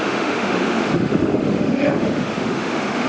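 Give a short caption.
Strong wind buffeting the microphone, mixed with a rocky mountain stream rushing over stones.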